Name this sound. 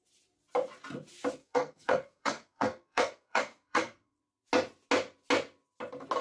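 hammer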